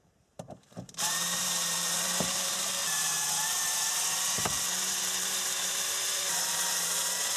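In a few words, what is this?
cordless drill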